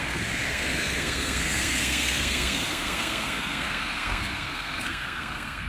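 A vehicle passing on the wet, slushy road: the hiss of tyres on slush with a low engine rumble, swelling to its loudest one and a half to two and a half seconds in and then slowly fading.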